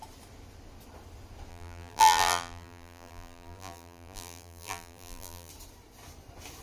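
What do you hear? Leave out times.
Kitchen utensils knocking against a large aluminium cooking pot.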